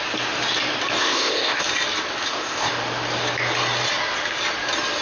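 A wooden spoon stirring milk in a large aluminium pot, rubbing and scraping against the pot's sides and base, with a few light knocks.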